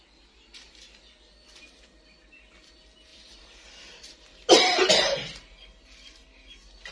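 Plum-headed parakeet letting out a harsh, cough-like call in two quick parts about four and a half seconds in, lasting about a second, with faint scattered clicks before and after.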